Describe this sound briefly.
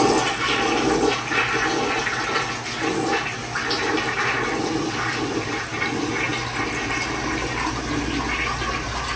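American Standard Plebe toilet flushing.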